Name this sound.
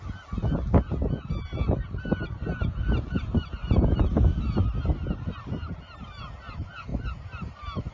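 gull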